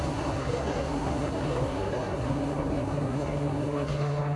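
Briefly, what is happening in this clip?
Truck engine running with its PTO-driven hydraulic pump working, a steady even drone, as the lowboy's neck cylinder lowers the detachable gooseneck to the ground.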